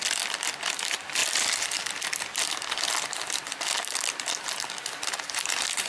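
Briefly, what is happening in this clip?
Thin clear plastic bag crinkling and rustling as hands work it open around a small capsule-toy figure.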